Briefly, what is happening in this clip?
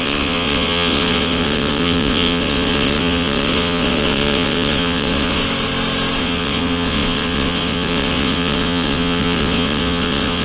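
ATV engine running under way on a dirt trail, holding a steady note.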